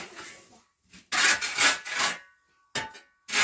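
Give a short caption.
Metal shovel blade scraping across a hard floor as it scoops loose dirt and rubble.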